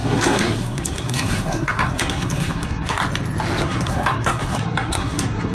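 Steel pry bar knocking and scraping against pine boards and their nails: a run of light, irregular clicks and taps over a steady low hum.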